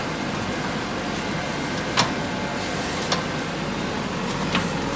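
JCB backhoe loader's diesel engine running steadily while the backhoe arm works, with three sharp knocks about two, three and four and a half seconds in.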